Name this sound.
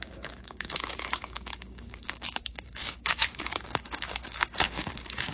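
foil wrapper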